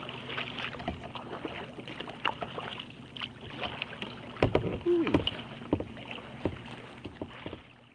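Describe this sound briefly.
Water splashing and slapping against the hull of a WS Tsunami 165 sea kayak as it is paddled through choppy motorboat-wake chop.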